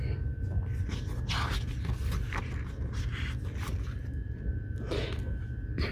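Pages of a thick sticker book being turned by hand: soft paper rustles and flaps, about five times, over a low steady background hum.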